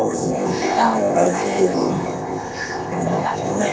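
Crowd chatter: many people talking at once, several voices overlapping.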